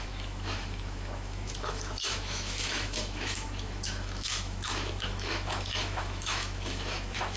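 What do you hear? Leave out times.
Close-up crunching and chewing of crisp chips, eaten one by one, as sharp irregular crunches throughout.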